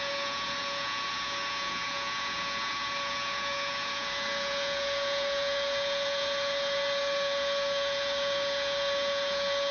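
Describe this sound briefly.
Wet/dry shop vacuum running steadily with its bare hose worked over the rug, drawing up freshly applied dye.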